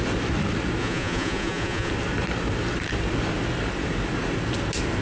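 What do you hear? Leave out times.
Small sharp clicks and taps of diamond-painting work.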